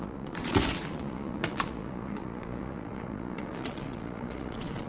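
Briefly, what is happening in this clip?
Plastic packaging crinkling and rustling as items are handled inside a cardboard box.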